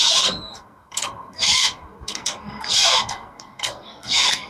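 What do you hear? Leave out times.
Ratchet screwdriver handle being worked back and forth in the oil filter cover's M6 screw hole.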